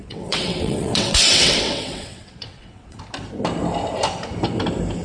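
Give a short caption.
Plastic cover and lock of a Smarlean soap dispenser being worked by hand: a few light clicks at the lock.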